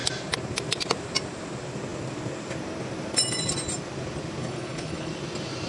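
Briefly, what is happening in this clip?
Hand tools tapping and clicking on engine metal: a run of light sharp taps.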